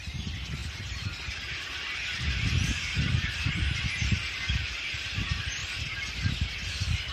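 A large flock of small birds perched in a bare tree, calling all at once in a dense, continuous chatter, with irregular low rumbling underneath.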